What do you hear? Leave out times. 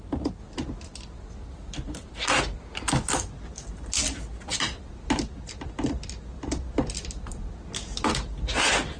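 Irregular light clicks and taps of a small screwdriver working tiny screws out of a metal bracket inside a plastic tablet housing, with small parts being set down on the table.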